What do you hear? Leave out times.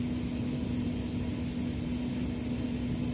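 Steady cabin drone of the ATR 72-600's Pratt & Whitney PW127M turboprops and six-blade propellers, heard from a seat beside the propeller on the landing approach.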